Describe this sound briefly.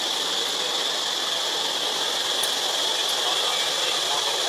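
Steady forest ambience.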